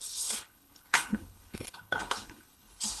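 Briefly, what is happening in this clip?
Red silicone mould being flexed and rubbed as heart-shaped sweets are pushed out of it, a series of short rubbing scrapes with a few light clicks.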